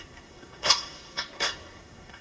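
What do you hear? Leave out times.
A handful of light, sharp clicks and taps as a small screw is fitted by hand into a plate on a metal net beam.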